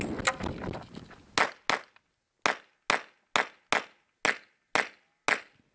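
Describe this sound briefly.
Semi-automatic pistol fired rapidly in a USPSA stage, many sharp shots often in quick pairs, in three strings broken by two short pauses while the shooter moves between positions.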